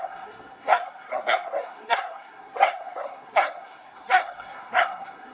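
A dog barking in a steady, regular series, about ten barks, one every two-thirds of a second.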